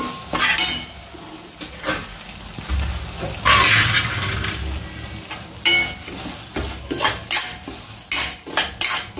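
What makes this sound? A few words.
spatula on pan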